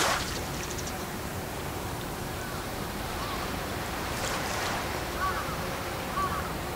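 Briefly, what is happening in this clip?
Seaside ambience: a steady hiss of wind and water with a few brief rushing swishes.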